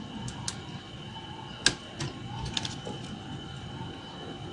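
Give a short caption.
A handful of small, sharp plastic clicks and taps as wire harness connectors and a flat ribbon cable are handled and fitted onto an LCD TV's main board.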